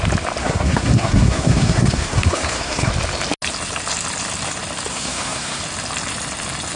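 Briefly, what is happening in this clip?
Flour-coated red fish deep-frying in hot oil in a wok, an even crackling sizzle.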